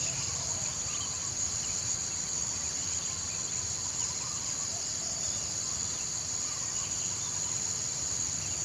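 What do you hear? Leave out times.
Steady, high-pitched insect chorus with a fast pulsing texture, with faint, short chirps scattered through it.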